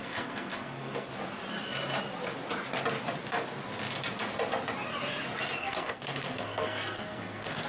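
Hand snips cutting through the edge of a thin sheet: irregular clusters of crisp clicks and crunches as the blades close, stroke after stroke.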